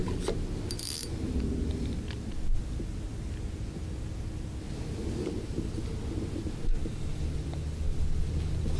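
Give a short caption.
Spinning reel being cranked to reel in a cast lure.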